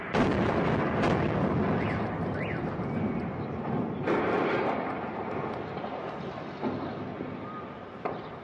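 Fuel tank explosion at a gas station: a sudden loud blast a little under half a second in, followed by a long rumble, with a second blast about four seconds in. The rumble slowly fades, with a few smaller sharp bangs near the end.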